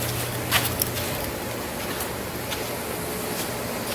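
Steady industrial-shop background noise with a low machine hum that dies away about one and a half seconds in, and a few light clicks and knocks from a handheld camera being carried across the shop floor.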